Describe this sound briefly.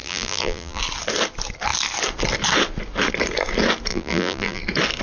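Close-miked crunching and chewing of a chocolate-coated wafer ice cream cone, crisp bite after bite.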